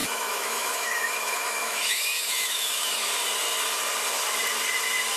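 Metal lathe running while a twist drill in the tailstock chuck bores into a spinning brass rod: a steady motor whine over a hiss of cutting.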